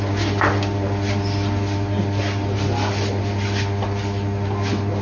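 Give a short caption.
Steady electrical hum.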